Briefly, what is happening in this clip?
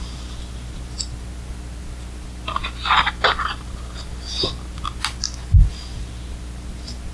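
Thick glossy pages of a large hardcover art book being turned by hand.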